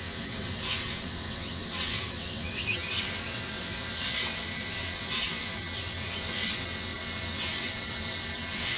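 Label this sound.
insects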